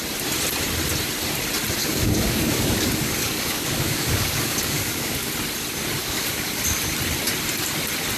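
Thunder rolling over steady rain: a low rumble swells about two seconds in and dies away in weaker rolls.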